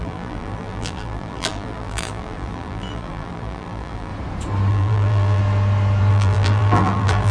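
A fiber laser welding machine powering up after its system key is turned. A few light clicks are followed, about four and a half seconds in, by a steady electrical hum that starts abruptly and holds, with a sharp click near the end.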